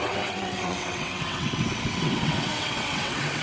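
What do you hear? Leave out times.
Align T-Rex 500X electric RC helicopter in flight, descending to land: the main rotor blades and brushless motor give a steady hum with a high whine.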